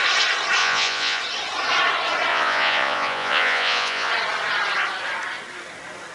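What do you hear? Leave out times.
Kingtech K140 model turbine of an F1 Fortune RC jet running as the jet flies around overhead. Its sound swells and fades with each pass.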